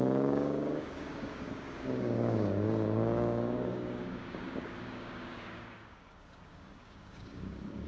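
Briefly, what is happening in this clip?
Exhaust of a 2017 Ford Mustang's 3.7-litre V6, running with a muffler delete and resonated tips, as the car accelerates away from a stop. The note rises, breaks off, rises again and fades as the car pulls away. Later it comes back with two shorter rises in revs.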